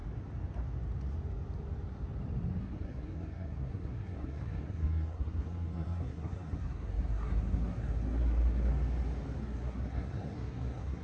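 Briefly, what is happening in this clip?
Road traffic over a steady low rumble.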